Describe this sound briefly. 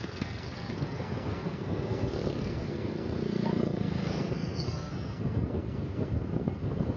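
Wind buffeting the microphone of a phone on a moving bicycle: a steady low rushing rumble.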